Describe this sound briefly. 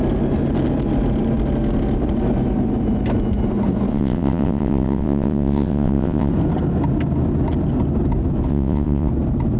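Mazda RX-8's rotary engine and tyre rumble heard from inside the cabin at motorway speed.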